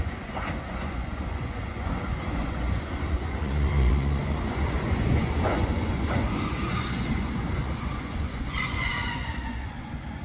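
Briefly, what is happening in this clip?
JR Hokkaido 721 series electric train running into the platform and slowing to a stop, the wheels rumbling on the rails.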